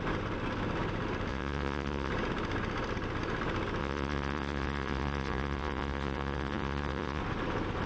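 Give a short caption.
A rice thresher running under load, belt-driven by a small red single-cylinder diesel engine that runs steadily while rice stalks are fed into the threshing drum. The engine's steady low tone and the noise of the drum stay even throughout.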